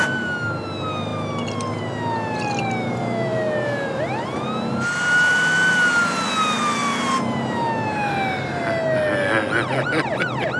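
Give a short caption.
Police car siren sounding behind a moving car.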